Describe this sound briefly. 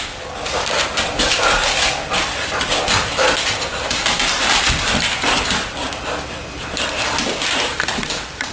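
Two huskies play-wrestling: scuffling and pawing, with dog vocal sounds mixed in and many short knocks and scrapes throughout.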